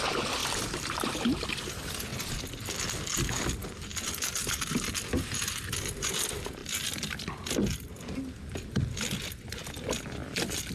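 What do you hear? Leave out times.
Fishing tackle and gear being handled in a kayak: scattered irregular clicks, rattles and knocks.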